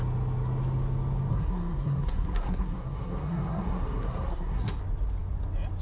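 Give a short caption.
A 1968 Plymouth Satellite's V8, heard from inside the cabin, pulls up through the gears.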